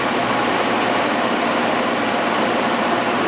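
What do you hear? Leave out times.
Van's RV-9's piston engine and propeller droning steadily inside the cockpit with airflow noise, on the approach to land.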